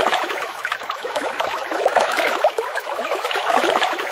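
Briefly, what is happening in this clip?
Small waves lapping at the edge of a lake.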